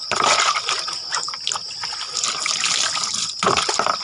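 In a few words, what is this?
pouring water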